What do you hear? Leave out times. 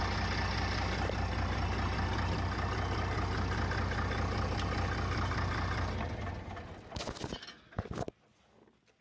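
Case 930CK tractor engine idling steadily.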